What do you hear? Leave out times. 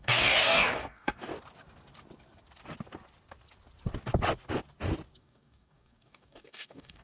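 Bosch miter saw cutting pine 2x4s.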